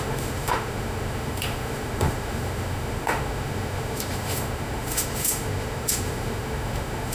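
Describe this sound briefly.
Snow crab shells cracking and snapping as the legs are broken apart by hand, with wet squishing and chewing of the crab meat. The cracks come in scattered sharp clicks.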